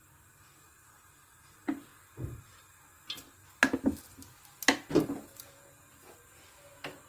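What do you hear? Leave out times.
A quiet moment.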